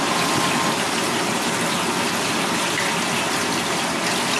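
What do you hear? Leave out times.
Tap water gushing steadily into a steel bowl, rinsing pieces of raw red fish.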